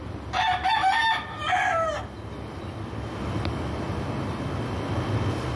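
A rooster crowing once: a cock-a-doodle-doo of about a second and a half that ends on a falling note.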